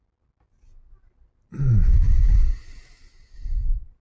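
A man's long sigh about two seconds in: a breathy exhale carrying a low voiced tone that falls in pitch. A softer breath follows near the end.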